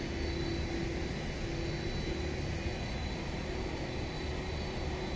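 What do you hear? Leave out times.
Carry deck crane's engine running steadily: a low drone with a wavering hum and a thin, steady high whine over it.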